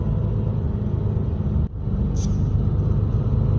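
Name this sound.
vehicle interior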